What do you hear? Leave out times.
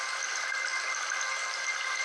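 Several steady high tones held together over an even, water-like rushing hiss with faint scattered ticks: a healing-frequency sound track.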